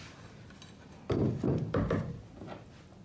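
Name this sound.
handling clatter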